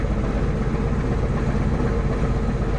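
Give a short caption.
Steady, unchanging drone of a fishing boat's engine and deck machinery, with the longline hauler running as the line is fed into its bin.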